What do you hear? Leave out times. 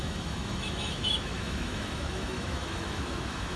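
Busy street traffic with a steady rumble of engines and car horns honking.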